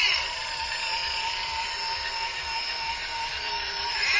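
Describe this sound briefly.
1/14 Liebherr RC hydraulic excavator's pump and valves whining, the pitch rising and bending in spells as the boom, bucket and swing move, with a quieter steady hum between movements.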